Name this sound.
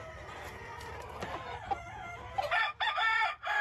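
rooster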